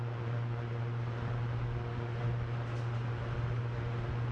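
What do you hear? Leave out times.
Drone propellers spinning steadily: a constant low hum with a few fainter higher tones, mixed with rushing wind.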